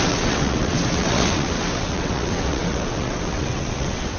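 Ocean surf washing steadily, with wind buffeting the microphone.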